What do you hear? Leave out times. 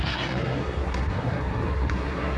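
ACA P-50 outdoor warning siren sounding faintly under steady wind rumble on the microphone, with a couple of brief high chirps.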